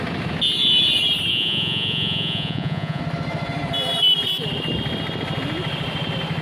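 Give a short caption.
Motor vehicle engine running steadily on the move, with road traffic noise.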